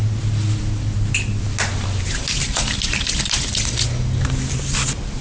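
A rapid string of sharp cracks, about a dozen over some three seconds starting about one and a half seconds in: the thoracic spine's joints popping under the chiropractor's hand pressure during an adjustment.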